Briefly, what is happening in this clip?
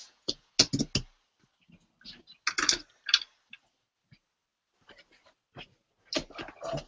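Irregular clicks, taps and rustles of things being handled on a desk.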